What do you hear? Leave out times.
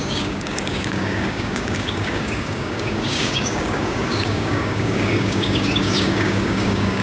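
Small birds chirping in short, scattered calls.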